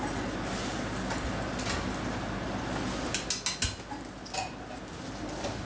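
Cockatiel clambering in its wire cage: a quick run of about four sharp metallic clinks a little past halfway, then a few softer knocks, over a steady low hum.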